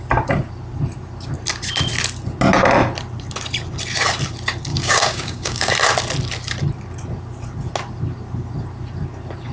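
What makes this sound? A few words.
card pack wrapper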